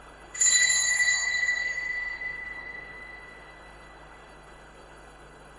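A small altar bell struck once, ringing clearly and dying away over about three seconds, during the silent Canon of the Mass.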